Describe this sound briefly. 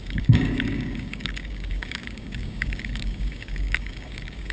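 Underwater reef ambience: a steady low rumble with faint crackling clicks. Several muffled swishes of moving water come and go.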